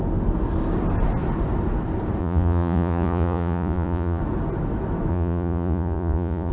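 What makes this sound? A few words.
car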